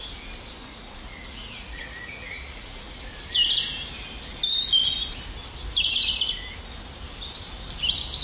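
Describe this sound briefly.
Small woodland birds chirping and calling, many short, varied notes overlapping, over a low background rumble.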